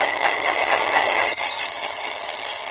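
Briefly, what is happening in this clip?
Canadian Pacific freight train of double-stack container cars rolling past.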